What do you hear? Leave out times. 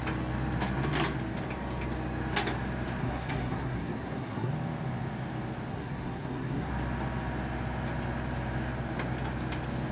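John Deere compact excavator's diesel engine running steadily, its note rising and falling a few times as the arm works, with about half a dozen sharp clanks as it digs.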